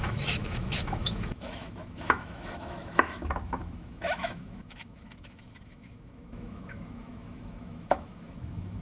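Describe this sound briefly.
A chef's knife cutting peeled melon on a wooden cutting board.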